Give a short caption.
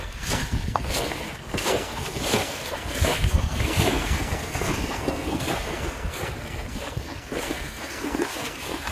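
Repeated, irregular splashing as bamboo polo fish traps are plunged down into shallow river water and men wade quickly through it. Wind rumbles low on the microphone underneath.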